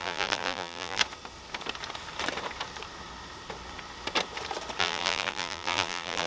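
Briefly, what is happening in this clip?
Dense, irregular crackling and ticking, like a small fire or heating oil, mixed with the rustle of a paper sack of fish fry being handled.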